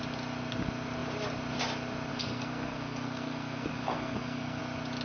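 A small engine running steadily with an even hum, with a few sharp knocks about a half, one and a half and three and a half seconds in.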